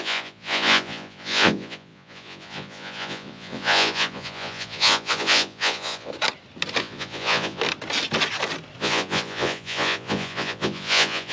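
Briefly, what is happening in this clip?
Rigid pink foam board rubbing and scraping against the boat's hull and ribs as pieces are pushed and pressed into the floor, in a rapid, irregular run of scrapes and squeaks.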